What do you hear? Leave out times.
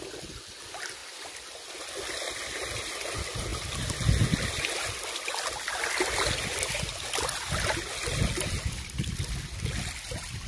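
Wind gusting on a phone's microphone in uneven low rumbles, over a steady hiss of river water lapping.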